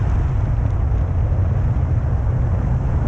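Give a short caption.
Loud, steady wind noise from air rushing over the microphone of a camera mounted on a hang glider's wing in flight, heaviest in the low end and unbroken.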